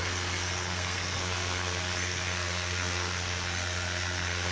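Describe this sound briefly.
Paramotor's Minari 180 two-stroke engine and propeller running in flight at a steady throttle, a loud, even drone that holds one pitch, heard close from the pilot's harness.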